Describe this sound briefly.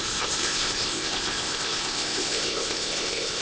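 Chicken and sliced onions frying in oil in an aluminium kadai, a steady sizzle.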